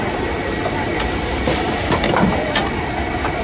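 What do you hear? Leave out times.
Gas wok burner running with a steady rushing noise.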